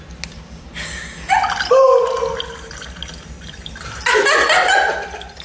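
Tap water running from a faucet and splashing into a glass already full of water, starting about a second in. People exclaim once about one and a half seconds in and shriek and laugh near the end.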